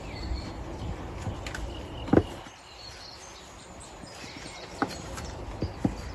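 Stones knocking against each other as a dry stone wall is worked by hand: a few scattered knocks, the loudest about two seconds in, with faint bird chirps.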